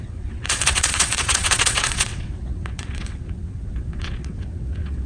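Turned wooden baby rattle being shaken, the loose pieces inside its hollow head clicking rapidly for about two seconds, then a few scattered clicks.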